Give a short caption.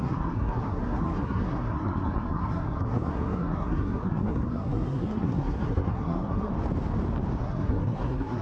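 Loud, steady wind noise on the microphone together with road noise from a car driving.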